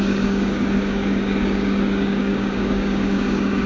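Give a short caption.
Overhead projector's cooling fan running with a steady hum.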